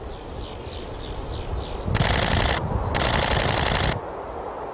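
Camera shutter firing in two rapid continuous-shooting bursts, a short one and then a longer one about a second long, with a brief pause between. Before them, a string of faint, short falling calls from black-necked cranes.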